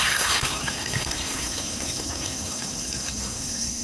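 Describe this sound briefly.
Water trickling and pouring through a rice paddy's underdrain pipe as it is opened to drain the field for midseason drying.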